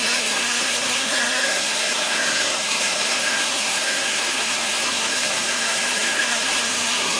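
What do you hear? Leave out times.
Steady whir of running workshop machinery.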